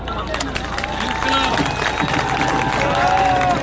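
Crowd clapping, starting about half a second in and running on as dense, scattered claps, with a few voices calling out over it.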